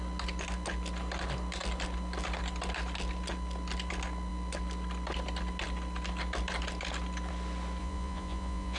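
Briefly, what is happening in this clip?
Computer keyboard being typed on.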